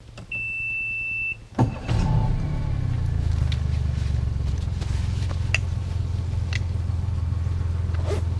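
Bass boat's outboard motor being started: a single steady warning beep about a second long, then the engine catches about one and a half seconds in and idles steadily. A few light knocks sound over the idle.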